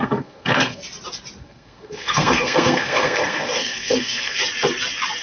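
Kitchen sink tap running as hands are washed under it, turned on about one and a half seconds in and off near the end. A couple of light knocks come before the water starts.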